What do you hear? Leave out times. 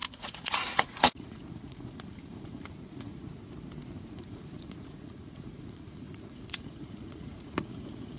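Wood campfire crackling: irregular pops and snaps over a low steady rush.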